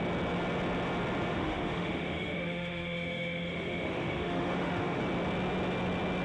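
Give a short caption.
Model airplane's motor and propeller, heard from a camera on the wing, running steadily under a rush of air noise.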